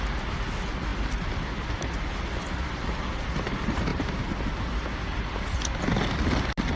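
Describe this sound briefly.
Suitcase wheels rolling over a stone-tiled floor: a steady rumble with faint clicks.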